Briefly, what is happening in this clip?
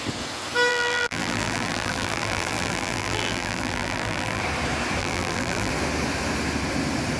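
Road traffic on a rain-wet road: a steady hiss of tyres on wet tarmac and passing engines.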